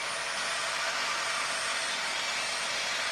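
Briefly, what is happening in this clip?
Handheld electric power tool running steadily as it cuts into an overhead pipe, a loud even whine and rush.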